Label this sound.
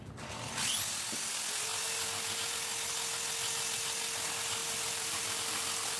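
power tool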